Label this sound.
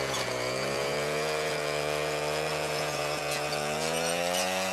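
motorbike engine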